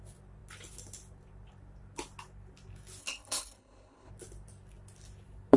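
Spoon and bowl being handled: scattered light clinks and clicks, with one sharper, louder knock near the end.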